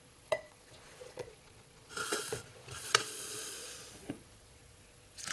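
A WD-40 aerosol can hissing in two short sprays into a glass jar, with a sharp click at the start of the second. Near the end, fuel is poured through a plastic funnel into a lawn mower's fuel tank, a louder uneven splashing.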